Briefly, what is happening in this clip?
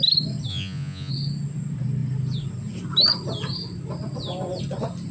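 Female domestic canary calling to males.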